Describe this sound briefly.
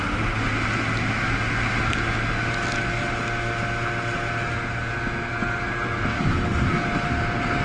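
Kawasaki Ultra 130 DI jet ski under way: its two-stroke triple engine runs steadily under the rush of water against the hull and wind on the microphone.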